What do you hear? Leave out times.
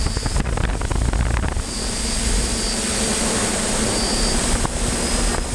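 F550 hexacopter's electric motors and propellers whining steadily as it flies, heard through the onboard GoPro, their pitch shifting now and then with the throttle. A heavy low rumble runs underneath.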